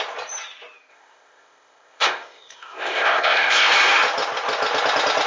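Freshly rebuilt Briggs & Stratton Power Built 12.5 HP single-cylinder flathead engine running on its first start after the rebuild. It dies away and cuts out about a second in, then after a sharp start at about two seconds it catches again a second later and settles into a steady, evenly pulsing run.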